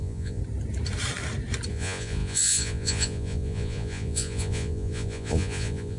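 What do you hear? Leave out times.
Small metal clinks and rattles of an oil drain plug and a ratchet socket being handled and fitted together in gloved hands: a few short jingles.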